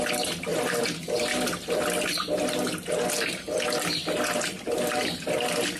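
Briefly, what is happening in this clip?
Brastemp BWT12A 12 kg top-loading washing machine in its wash cycle, churning a load of clothes through the water.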